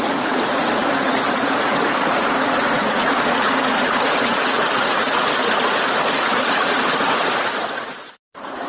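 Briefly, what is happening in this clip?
Water of a stream flowing in a steady, even rush.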